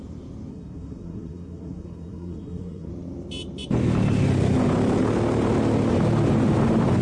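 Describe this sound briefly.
Motorcycle engines on a group ride with superbikes.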